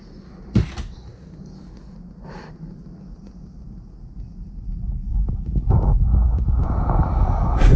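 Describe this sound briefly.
Low rumble and scattered knocks from a handheld camera being moved about.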